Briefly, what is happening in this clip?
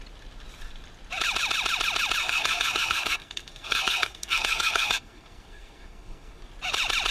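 G&G M4 electric airsoft rifle firing on full auto in four bursts of rapid clicks.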